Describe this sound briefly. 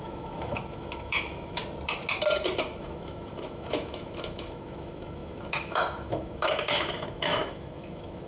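Hard clinks, taps and knocks as a thermos flask is capped and moved about on a stone countertop.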